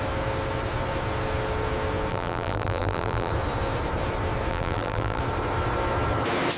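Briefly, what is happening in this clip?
Factory machinery.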